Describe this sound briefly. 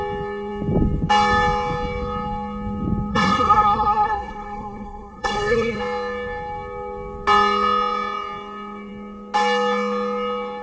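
Bells of a five-bell church tower tuned in E-flat, swung by hand.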